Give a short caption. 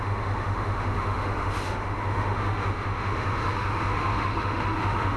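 Intercity bus's diesel engine running steadily.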